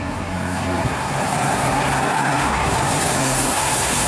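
Alexander ALX400 double-decker bus driving past at speed: a steady diesel engine hum under tyre and road noise. It grows louder about a second in as the bus draws level and stays loud as it goes by.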